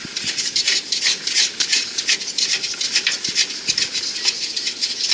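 Light, irregular metallic clicks and scrapes of an oil burner's gun assembly (fuel nozzle and igniter electrodes) being worked by hand back into the burner housing.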